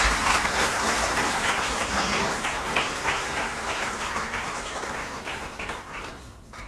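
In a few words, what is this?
audience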